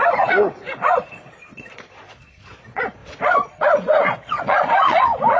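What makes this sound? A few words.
dog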